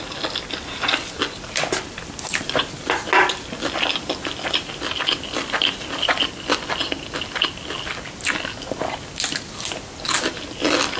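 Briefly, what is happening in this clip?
A person eating spicy Samyang Buldak instant noodles: slurping them in and chewing, with many short, sharp mouth clicks and smacks throughout.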